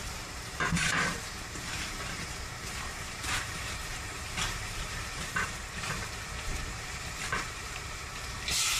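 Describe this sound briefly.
Vegetables simmering in broth in a metal pot: a soft steady sizzle with scattered small pops.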